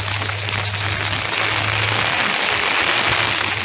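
Heavy rain falling steadily, a dense even hiss with a faint low steady hum beneath it.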